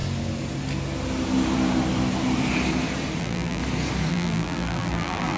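A motor vehicle engine running, its pitch shifting up and down over several seconds.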